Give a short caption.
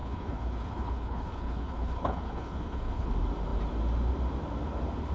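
Low, steady rumble of a car driving slowly, heard from inside the cabin through a windshield-mounted dashcam.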